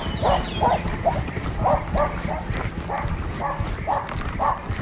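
A dog barking repeatedly, in runs of a few barks at a time, roughly two barks a second.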